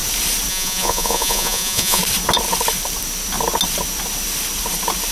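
Underwater hiss of water rushing past a boat-mounted underwater camera, with faint squeaky patter in the middle as bubbles stream over the housing, and two sharp clicks about a second and a quarter apart.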